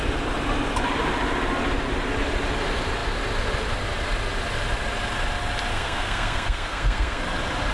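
Jeep Wrangler engines idling steadily.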